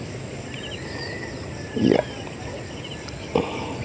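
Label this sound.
bird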